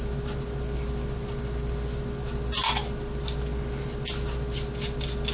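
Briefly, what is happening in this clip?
Small metal parts of an aluminium e-cigarette mod handled in the hands.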